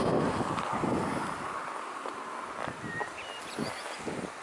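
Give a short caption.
Outdoor ambience on a country road.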